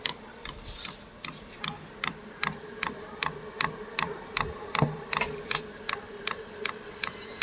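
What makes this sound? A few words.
fuel pump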